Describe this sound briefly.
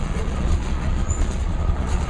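Freight cars of a slow-moving train rolling past: a steady low rumble of steel wheels on rail with clickety-clack at the rail joints. A few sharp clanks stand out.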